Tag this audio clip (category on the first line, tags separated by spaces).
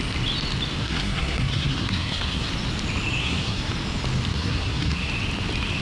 Soundscapes > Nature
artistic-intervention Dendrophone modified-soundscape natural-soundscape nature raspberry-pi sound-installation soundscape weather-data